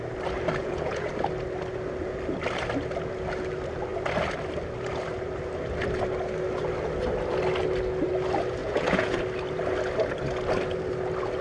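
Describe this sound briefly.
A boat's motor running with a steady two-tone hum, over wind and water lapping against the hull, with scattered small knocks and splashes.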